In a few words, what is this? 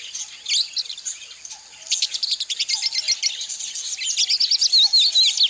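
budgerigar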